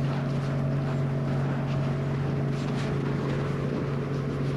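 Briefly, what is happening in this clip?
Calico cat purring steadily close to the microphone while being stroked: a continuous low rumble.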